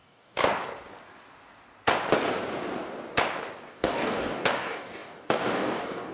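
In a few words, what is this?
fireworks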